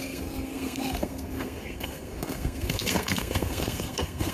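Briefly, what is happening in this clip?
Redcat Gen7 RC rock crawler's electric motor and gearbox whining, rising and falling in pitch with the throttle as it crawls over rock and snow.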